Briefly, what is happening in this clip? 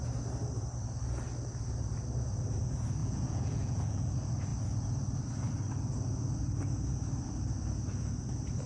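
Steady chorus of insects, a continuous high trill, with scattered soft rustles and clicks over it.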